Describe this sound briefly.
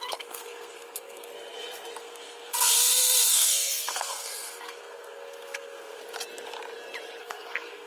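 A power saw cutting MDF sheet in four runs.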